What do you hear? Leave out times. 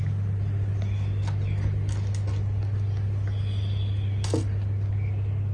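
A steady low hum with a few faint, scattered clicks on top.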